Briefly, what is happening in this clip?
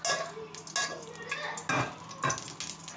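Spatula scraping and tapping around a nonstick pan as ghee melts in it, with scattered clicks and a few louder knocks.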